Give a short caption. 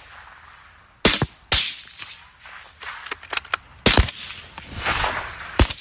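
Suppressed .223 AR-15 rifles firing on feral hogs.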